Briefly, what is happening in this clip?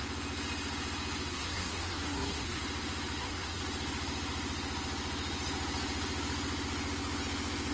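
Band sawmill running with a steady hum, its blade cutting a slab of teak.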